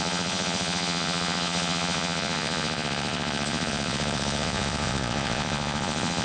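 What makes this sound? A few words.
tractor engine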